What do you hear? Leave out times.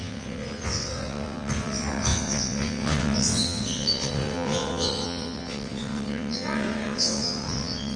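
Basketball game on a hardwood gym floor: a ball bouncing, short high sneaker squeaks and indistinct voices in a large echoing hall, over a steady low hum.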